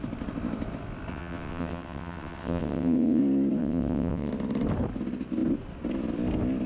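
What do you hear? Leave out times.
Dirt bike engine running under way, its pitch rising and falling over and over as the throttle is opened and closed.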